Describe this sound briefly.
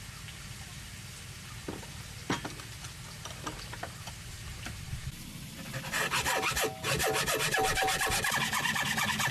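Wooden frame saw cutting through a wooden board by hand.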